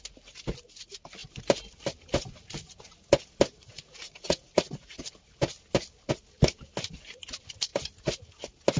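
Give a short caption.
Hands slapping and patting soft semolina bread dough.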